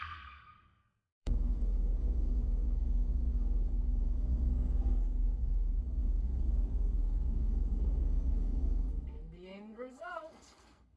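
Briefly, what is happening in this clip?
Motorhome driving on the highway, heard from the cab: a steady low rumble of engine and road.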